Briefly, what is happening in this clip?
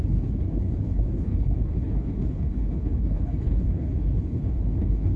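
Steady cabin noise of an Airbus A320 jetliner on final approach: the low rumble of its engines and rushing airflow, with a faint steady high whine on top.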